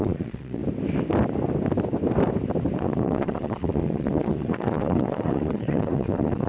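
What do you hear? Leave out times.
Wind blowing across the microphone.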